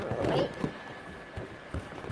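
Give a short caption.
Plastic blister packs of Soccer Starz figures clicking and crackling as they are handled in a box.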